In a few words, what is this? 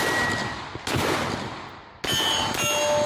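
gunshots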